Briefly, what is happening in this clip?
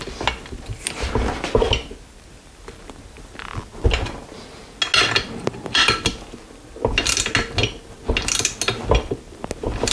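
Ratchet wrench pawl clicking in short, irregular runs as bolts on the cylinder head of a Yamaha G29 golf cart engine are tightened down.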